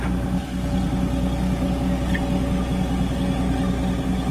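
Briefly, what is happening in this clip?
Borewell drilling machine.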